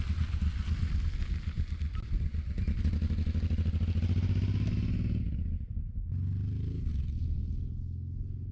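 Honda Transalp 600's V-twin engine riding past on a gravel road, a pulsing low rumble with a hiss of tyres on gravel, loudest about four and a half seconds in. It drops suddenly about six seconds in to a fainter, more distant engine note.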